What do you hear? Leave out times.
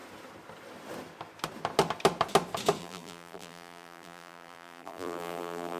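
Knocks and clatter as a bowl is emptied into a steel machine.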